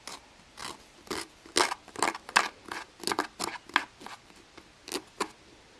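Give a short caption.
Nail file drawn in short downward strokes across the edge of a fingernail, filing off the overhanging excess of a nail polish strip.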